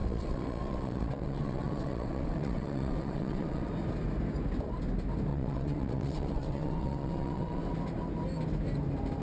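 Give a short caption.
Mitsubishi Lancer Evo IX rally car's turbocharged four-cylinder engine pulling hard, heard from inside the cabin. The revs climb slowly and drop back at gear changes several times, over loud tyre and road noise.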